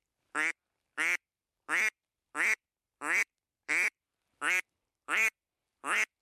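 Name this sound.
duck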